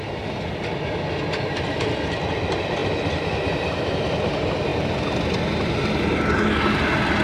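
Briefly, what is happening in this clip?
Class 37 diesel locomotive and its train of coaches passing.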